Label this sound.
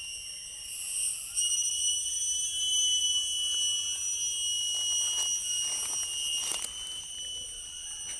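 insects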